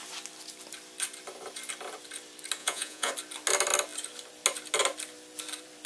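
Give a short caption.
Brass load-block fitting being handled and screwed into a propane/natural-gas fuel regulator by hand.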